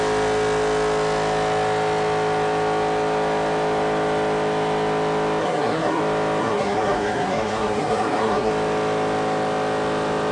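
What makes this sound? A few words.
car engine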